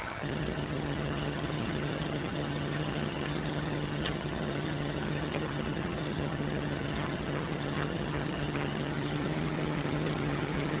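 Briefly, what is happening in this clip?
Road noise of traffic on a snowy highway.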